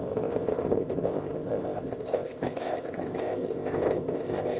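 Longboard wheels rolling fast over asphalt: a steady loud rumble, with a few faint clicks from bumps in the road surface.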